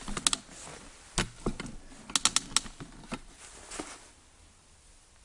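Straw bedding crackling and clicking close to the microphone in irregular bursts, with a quick cluster about halfway through, then going quieter for the last second or two.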